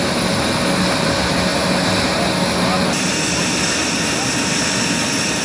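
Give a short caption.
Steady jet turbine noise on an airfield flight line: a loud rush with high whining tones that shift a few times.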